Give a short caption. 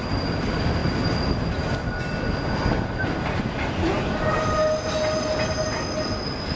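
Freight cars rolling past on a curve, their wheels squealing against the rail in several steady high-pitched tones over the rumble of the train.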